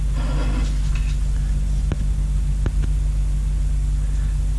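A steady low electrical hum, with two sharp clinks of a metal knife and fork about a second apart and faint rustling of handling.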